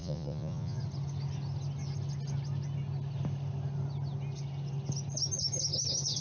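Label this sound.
bird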